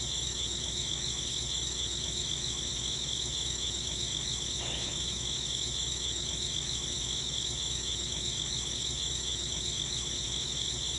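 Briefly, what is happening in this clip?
Steady chorus of crickets trilling, high-pitched and unbroken.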